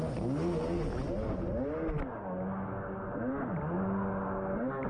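1990 Kawasaki JS550SX stand-up jet ski's two-stroke engine with a Coffman half-pipe exhaust, running under way and revving up and down repeatedly in quick rises and falls. It holds steadier revs in the middle stretch. About two seconds in the sound turns muffled.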